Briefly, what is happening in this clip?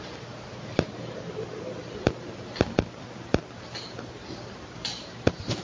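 Grooming scissors snipping: about twenty sharp, irregular clicks, some in quick pairs and threes.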